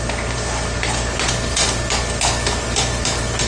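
Hand vegetable peeler scraping strips of skin off a zucchini in quick, even strokes, about three a second, over a faint steady low hum.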